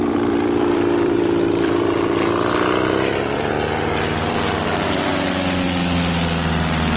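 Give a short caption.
Modified Bensen gyrocopter in flight, its McCulloch two-stroke engine with custom mufflers driving a pusher propeller at steady power.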